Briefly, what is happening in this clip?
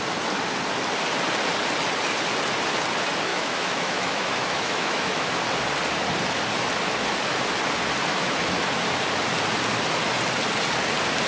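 Steady rain falling.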